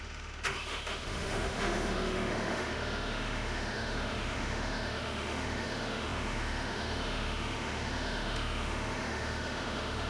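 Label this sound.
excavator engine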